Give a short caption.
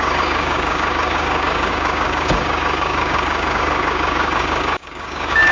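Tractor engine sound running steadily, broken off and resumed a few times.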